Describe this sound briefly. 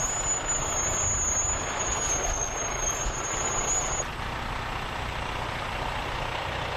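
Kenworth T880 semi truck's diesel engine idling steadily.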